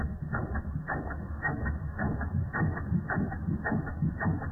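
Ernst Plank Tripod toy steam engine replica running steadily. It makes an even rhythm of paired clicks, about two pairs a second, over a low running hum.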